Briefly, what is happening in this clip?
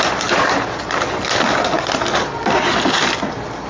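Tortilla chips crackling and rustling against each other as they are handled and arranged on a plate, in irregular dry crunches.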